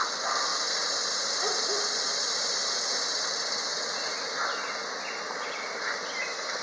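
Steady high-pitched chorus of insects, with a few faint scrapes of a utensil in a cast-iron Dutch oven.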